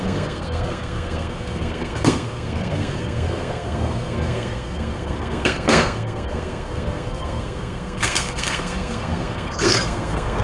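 Scissors and washi tape handled at a table while a postcard is decorated: a sharp click about two seconds in, a louder one about five and a half seconds in, and a few lighter taps later on, over a low steady rumble.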